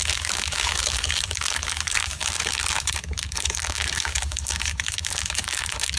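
Clear plastic wrapper crinkling and crackling as fingers pick and pull at it to open it, a dense run of fine crackles.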